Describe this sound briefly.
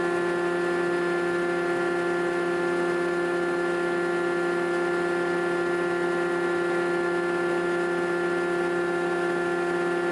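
TOS Svitavy F2T-80 double-sided planer running empty, with no timber feeding through: a steady hum made of several held tones that stay at one pitch throughout.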